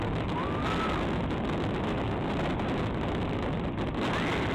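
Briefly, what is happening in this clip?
Fireworks finale barrage: shell bursts come so fast that they merge into one loud, continuous rumble that overloads the microphone.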